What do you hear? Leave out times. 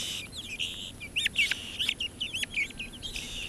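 Young chickens peeping and chirping.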